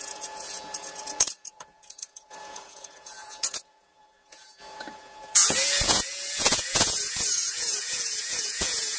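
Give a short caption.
Steel parts and bolts clinking and rubbing on a steel workbench while being set out.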